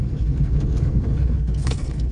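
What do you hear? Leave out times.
Car driving over a rough dirt road, heard inside the cabin: a steady low rumble from the engine and tyres, with frequent light rattles and jangles as the car jolts over the bumps.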